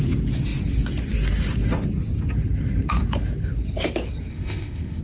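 Low steady background rumble of a small room, with two faint sharp clicks about a second apart near the middle.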